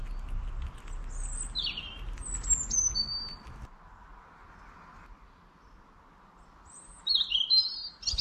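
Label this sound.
songbird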